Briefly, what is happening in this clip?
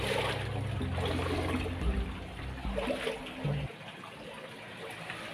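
Shallow ditch water flowing and splashing through a stone-walled culvert, a steady rushing noise.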